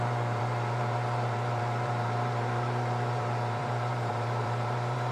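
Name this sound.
lathe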